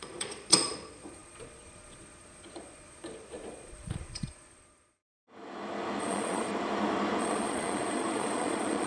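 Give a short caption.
Clicks and knocks of metal parts being handled as a motor armature is set up in a metal lathe.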